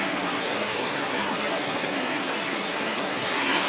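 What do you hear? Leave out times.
Steady rush of ocean surf breaking on a sandy beach, mixed with wind.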